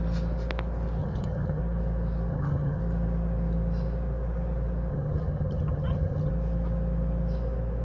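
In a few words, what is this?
puppy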